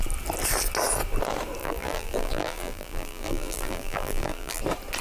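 Close-miked chewing and lip smacking: a mouthful of rice and curry eaten by hand, with many quick, irregular wet clicks.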